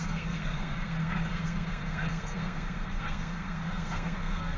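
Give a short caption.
Tyne & Wear Metro electric train running at steady speed, heard from the driver's cab.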